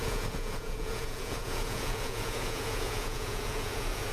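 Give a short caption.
Pilatus PC-6 Porter's Pratt & Whitney PT6 turboprop, heard from inside the cockpit with wind rush, running through the final approach and landing.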